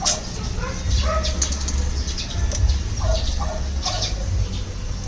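Aluminum drink can being cut open with a utility knife and turned in the hands: scattered scraping and crinkling clicks of the thin metal, over a low steady rumble.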